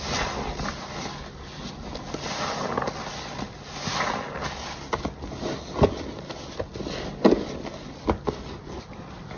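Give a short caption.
A yellow perforated car wash sponge, lathered thick with laundry detergent foam, squeezed over and over in rubber-gloved hands: wet squelching and crackling foam coming in uneven waves, with a few sharp pops.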